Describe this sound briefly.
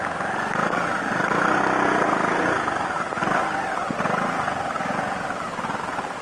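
Motorcycle engine running at low speed while the bike is ridden over a rough dirt trail.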